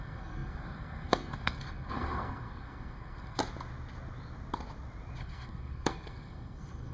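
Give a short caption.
Tennis ball being hit back and forth in rallies.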